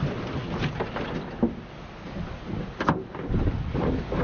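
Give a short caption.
Branches and brush scraping and knocking along the hull of a canoe carried overhead, with footsteps crashing through dry brush, as an irregular run of rustles and knocks.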